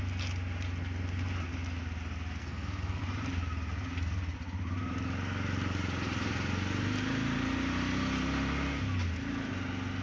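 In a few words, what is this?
auto-rickshaw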